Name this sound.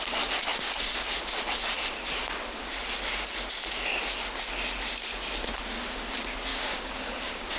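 paper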